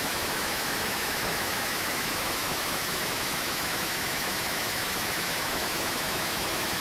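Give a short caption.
Fireworks going off at close range.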